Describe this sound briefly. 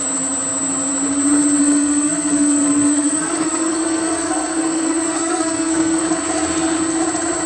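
Electric motor of a powered lathe slotter, fed by a variable frequency drive (VFD), starts under power and spins up, running the slotter through its timing belt with a steady hum and a high-pitched whine from the drive. Its speed is set on the drive's keypad.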